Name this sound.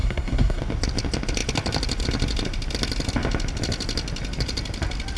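paintball marker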